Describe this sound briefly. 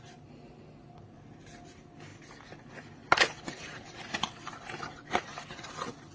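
Cardboard box and paper packaging handled while unboxing: irregular rustling, crinkling and scraping, with a few sharp snaps of cardboard and paper.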